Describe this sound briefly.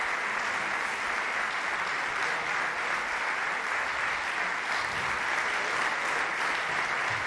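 Concert-hall audience applauding steadily.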